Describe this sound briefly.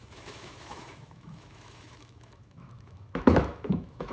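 Plastic shopping bag crinkling while used bedding is scooped out of a hamster cage, in several bursts of rustling and light knocks.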